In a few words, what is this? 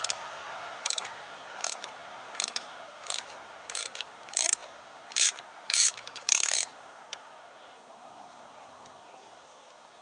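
ratchet wrench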